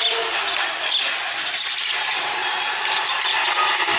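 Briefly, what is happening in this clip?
House sparrows chirping in short, repeated bursts while fluttering against a car's side mirror, fighting their own reflection.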